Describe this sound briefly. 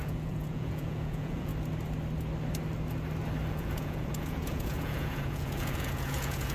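Toyota Tundra pickup driving on a highway, heard from inside the cab.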